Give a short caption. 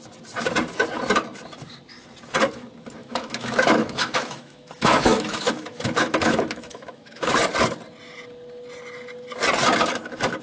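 A sheet-steel floor patch panel scraping and clanking against the cab floor of a 1966 Ford F100 as it is pushed and shifted into place.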